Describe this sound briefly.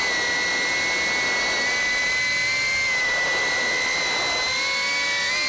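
Beta75X 2S whoop's four 11,000 KV brushless motors with 40 mm four-blade props whining, recorded by the drone's own onboard camera. The pitch wavers up and down with throttle, with a few brief rushing sounds.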